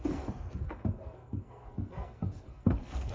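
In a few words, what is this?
dog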